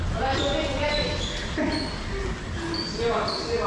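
Players' voices calling out across a basketball court, with a basketball bouncing on the court surface.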